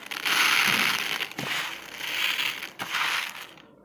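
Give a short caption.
Raw rice grains poured into a plastic tub: a dry, rushing hiss of grains pattering onto the plastic and onto rice already there, with scattered sharp ticks of single grains landing. The pouring stops and starts several times.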